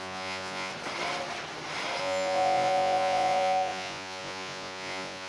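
Model train's horn sounding a short two-note toot, then a long two-note blast, over the steady rumble of the model train running on three-rail track.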